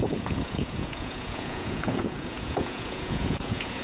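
A few short knocks and clicks as the driver's door of an Audi A6 Avant is unlatched and swung open, over steady outdoor background noise.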